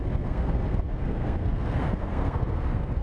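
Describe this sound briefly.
Steady wind rushing and buffeting over the microphone of a camera on a moving cruiser motorcycle, with the motorcycle's engine and road noise running underneath.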